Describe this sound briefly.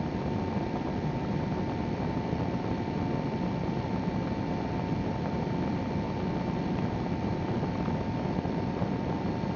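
Weight-shift microlight trike's engine and pusher propeller running steadily in cruise flight, a constant drone that holds one pitch throughout, mixed with rushing wind.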